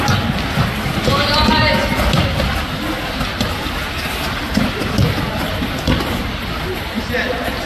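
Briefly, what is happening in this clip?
Soccer ball being kicked on artificial turf in a large echoing indoor hall: a series of sharp thuds.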